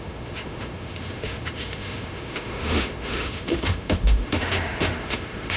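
Plastic tray on a paint spinner clicking and knocking as it slows and comes to a stop, a quick run of sharp clicks starting about two and a half seconds in after a faint, quiet spin.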